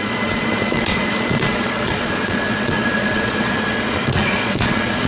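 A cat licking another cat's head fur while grooming: a string of small, irregular tongue clicks, the two loudest about four and a half seconds in, over a faint steady hum.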